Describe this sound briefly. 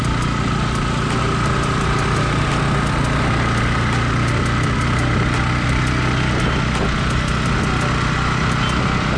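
Bajaj Pulsar N160's single-cylinder engine running at a steady cruising speed, over a steady rush of riding noise.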